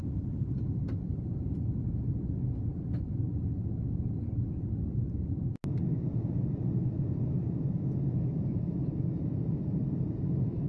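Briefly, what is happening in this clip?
Airbus A330-900 cabin noise in flight: a steady low rumble of the engines and airflow heard through the fuselage.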